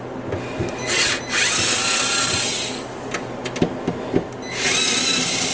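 Cordless electric screwdriver whining in two bursts of about a second and a half each, backing screws out of the receiver's sheet-metal bottom cover, with a few small clicks of handling between the bursts.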